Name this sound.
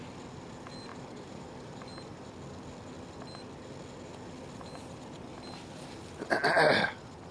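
battery charger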